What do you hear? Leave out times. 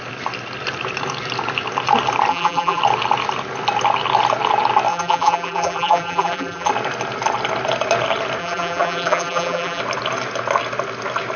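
Hot coffee streaming from a single-serve coffee brewer into a ceramic mug, a continuous trickle and splash as the mug fills.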